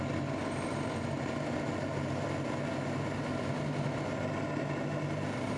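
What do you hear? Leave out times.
Van's RV-7 light aircraft's piston engine and propeller drone steadily in the cockpit on landing approach, with wind hiss.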